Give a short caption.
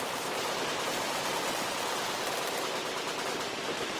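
Many machine guns firing at once from a range's firing line.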